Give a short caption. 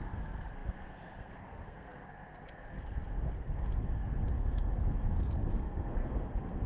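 Wind buffeting the microphone high up on a steel tower.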